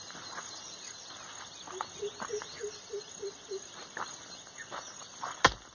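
A heavy stone block is set down on dirt with one sharp thud about three-quarters of the way in, with light rustling as it is handled. Insects chirr steadily throughout. A short run of about seven quick notes comes in the middle.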